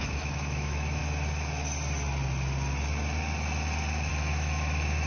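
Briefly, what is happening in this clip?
Mitsubishi Fuso six-wheel dump truck's diesel engine running loudly and steadily.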